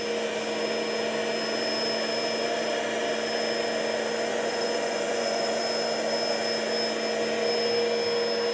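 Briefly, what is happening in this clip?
Three Bissell SpinWave spin mops running together with their pads spinning, one of them (the SpinWave + Vac) with its vacuum suction on. The sound is a steady motor hum with a faint high whine.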